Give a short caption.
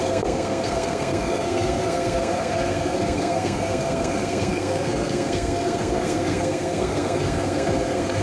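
Sliced onions frying in hot oil in a pot: a steady sizzle.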